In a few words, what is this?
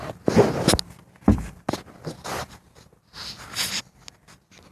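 handling noise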